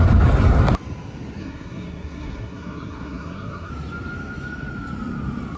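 A loud low rumble on the microphone for about a second, then quieter street ambience with a faint distant siren wailing in one long, slowly rising tone.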